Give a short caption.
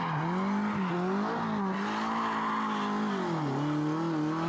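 Lada 2107 rally car engine revving hard, its pitch rising and falling.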